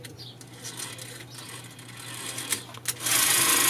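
Clockwork spring of a Krasnogorsk-1 16 mm film camera being wound by its folding key, with faint rubbing and ratchet clicks. About three seconds in, the spring-driven mechanism runs briefly, a loud steady whirring clatter of the film claw and gears, freshly lubricated, that stops abruptly just under a second later.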